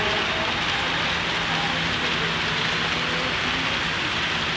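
Model train running on a layout: a steady rushing hiss with a low hum underneath, and faint voices in the background.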